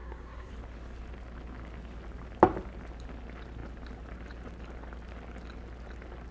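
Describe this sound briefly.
Budae jjigae simmering in an electric hot pot, a steady bubbling hiss.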